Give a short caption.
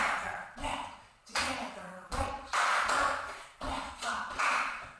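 Body percussion on a wooden floor: a steady run of foot stomps and hand claps and slaps on the body, some strikes heavy and low. A woman's voice calls along between the strikes.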